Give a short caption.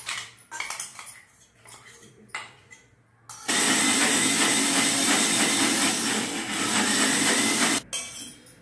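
A spoon scraping and clinking against a steel mixer-grinder jar and pot as batter is scraped out.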